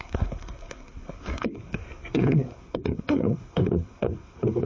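A run of irregular knocks and taps, sparse at first and then coming in quick clusters through the second half.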